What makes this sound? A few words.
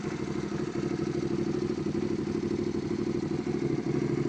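motorcycle engine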